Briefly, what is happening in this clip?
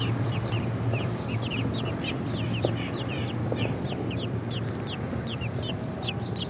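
American robin nestlings begging.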